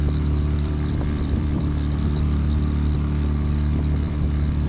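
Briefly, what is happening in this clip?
Small boat's motor running steadily at cruising speed under way: a loud, even low drone with several held tones that doesn't change pitch.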